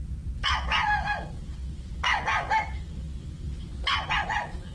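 Puppy barking: three short bursts of yapping barks, about a second and a half apart.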